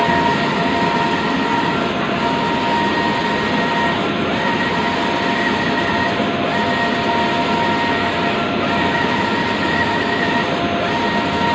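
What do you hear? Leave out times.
Stratojet Hawk wide-format inkjet printer running while it prints: a steady mechanical whir of the print-head carriage and feed.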